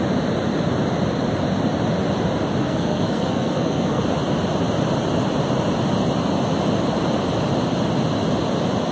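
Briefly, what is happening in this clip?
Ocean surf breaking offshore and washing up a flat sandy beach: a steady rushing noise.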